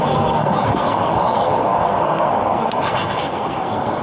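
Small birds chirping repeatedly over a steady background hum, with a couple of brief clicks about three seconds in.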